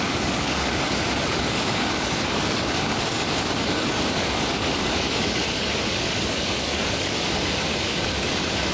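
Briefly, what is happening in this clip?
Rushing river water running over shallow rapids: a steady, unbroken rush.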